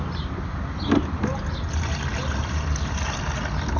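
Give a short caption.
Two-stroke fuel mix trickling faintly from a plastic jerry can into a lawnmower's fuel tank.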